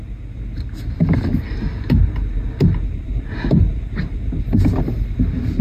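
Soft knocks and thumps, about six at irregular intervals of roughly a second, the strongest a little past the middle.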